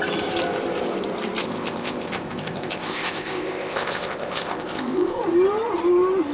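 Water splashing and dripping as a wet dip net holding catfish is emptied into a plastic bucket, with many small irregular splashes and patters. Faint steady tones run underneath, and near the end come a few rising and falling tones.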